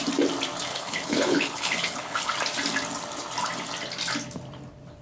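Water running from a bathroom sink tap while hands are washed under it; the flow stops about four and a half seconds in.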